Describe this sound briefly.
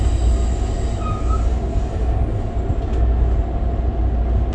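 Steady low rumble of a passenger rail car rolling along the track, heard from inside.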